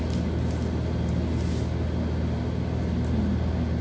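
Steady low mechanical hum, with a few faint scratches of pencil on pattern paper.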